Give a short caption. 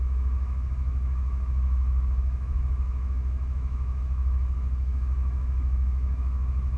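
Motor yacht's engines running steadily underway, a constant low rumble.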